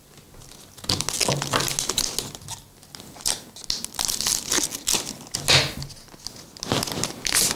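A Magic: The Gathering booster pack wrapper being torn open and crinkled by hand, in a run of short crackling rips that start about a second in.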